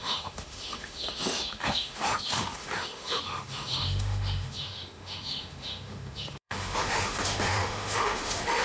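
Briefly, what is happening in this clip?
Two bully-breed dogs at rough play, making scattered short dog sounds, with brief sharp knocks among them.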